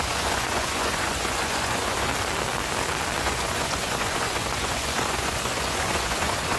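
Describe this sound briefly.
Steady rain falling onto the flooded water of a rice paddy, an even spread of drops hitting the water with no let-up.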